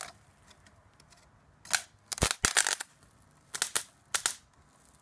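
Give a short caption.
Sharp crackling snaps of electrical arcing as steel bolt cutters make and break contact with a metal strip carrying thousands of amps from a homemade low-voltage, high-current transformer: an arc-welder transformer rewound with railway cable. The snaps come in several clusters.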